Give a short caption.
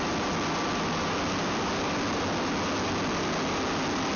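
Cummins diesel standby generator set running at steady speed during a mains power outage, very loud and close.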